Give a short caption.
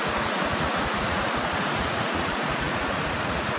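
Petrohué waterfalls: white water rushing over volcanic rock in a steady loud rush.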